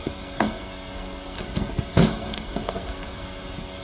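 Hard plastic lock box being handled, with a click about half a second in and a louder, sharp click about two seconds in as the lid is shut and its key lock is worked.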